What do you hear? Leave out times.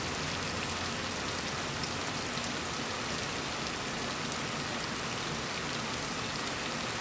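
Heavy rain falling steadily, an even hiss of drops with no breaks.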